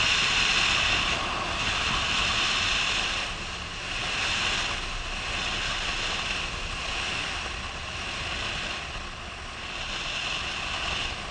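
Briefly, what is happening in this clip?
Yamaha MT-09 motorcycle riding at speed, heard mostly as a steady rush of wind and road noise at the rider's helmet, with the level dipping and swelling a few times.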